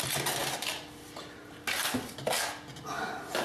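Wet grout being scraped out of a plastic tub with a small tool and packed into a cordless drill's battery case: a few short, soft scrapes and knocks.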